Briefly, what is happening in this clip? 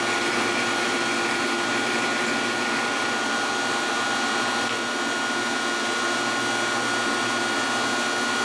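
Metal lathe running steadily during a thread-cutting pass.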